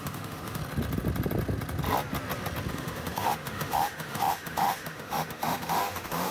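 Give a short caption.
Adly Silverfox scooter's two-stroke engine, fitted with a 70cc big-bore kit and a cheap aftermarket exhaust.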